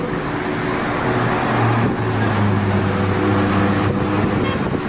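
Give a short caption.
Car being driven, heard from inside the cabin: a steady hum of engine and tyre road noise.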